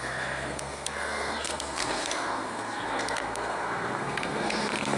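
Outdoor ambience with birds calling and many sharp clicks and knocks. A steady low hum starts about four seconds in.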